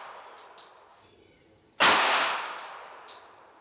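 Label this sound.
pistol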